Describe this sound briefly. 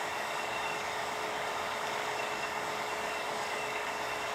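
Steady hiss and hum with two held tones while an 0-6-0 saddle tank steam locomotive is slowly turned on a turntable.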